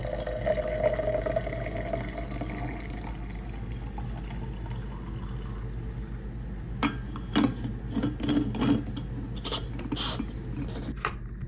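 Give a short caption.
Tea poured from a glass teapot into a metal tumbler.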